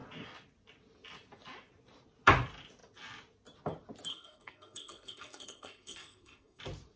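Table sounds during a meal: forks and cutlery clicking and tapping on plates and dishes. There is one loud sharp knock about two seconds in.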